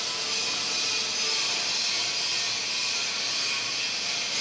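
Loud, steady hissing noise with no breaks or changes.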